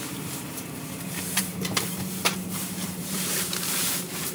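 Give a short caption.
Rustling, rubbing and scraping of things being handled at close range.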